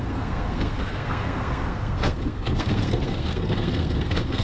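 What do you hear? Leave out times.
Steady wind rumble on a GoPro microphone during a bicycle ride, with scattered clicks and rattles.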